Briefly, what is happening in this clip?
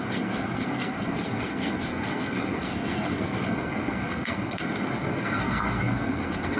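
Felt-tip marker scratching on paper in rapid short strokes, over a steady low background rumble.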